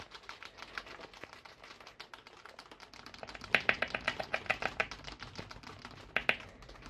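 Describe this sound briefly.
Pet rats crunching and gnawing raw, uncooked pasta.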